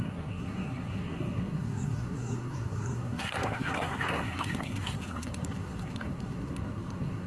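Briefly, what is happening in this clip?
Outdoor background of steady low noise with birds chirping now and then.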